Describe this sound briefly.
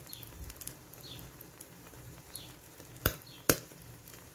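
Egg omelette with green chili frying in oil in a pan, a faint steady sizzle and crackle with scattered sharp pops of spitting oil.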